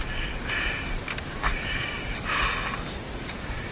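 Heavy, labored breathing of an exhausted runner close to the microphone: four breaths, roughly one a second.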